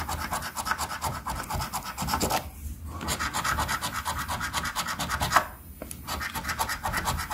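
A coin scratching the coating off a scratch-off lottery ticket in quick, faint back-and-forth strokes, pausing briefly about two and a half seconds in and again about five and a half seconds in.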